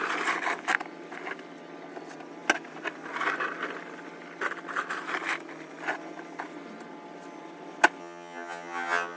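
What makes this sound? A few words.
snow shovel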